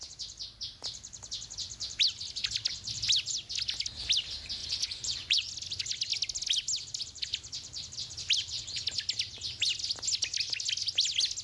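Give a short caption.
Bar-winged prinia (ciblek) singing.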